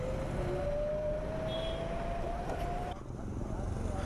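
Electric scooter's motor whine rising steadily in pitch as it accelerates, stopping about three seconds in. Under it runs a loud, steady rumble of wind and road noise.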